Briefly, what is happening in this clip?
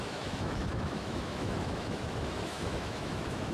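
Steady rushing of wind through a smoky conifer forest.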